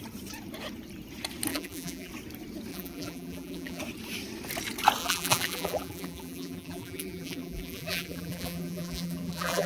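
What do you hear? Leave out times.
Shallow river water sloshing and trickling as a hooked rohu is played close to the bank.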